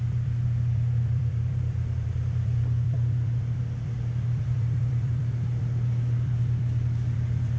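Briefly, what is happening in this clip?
Steady low mechanical drone of a running motor, with an even hiss over it, holding the same pitch throughout.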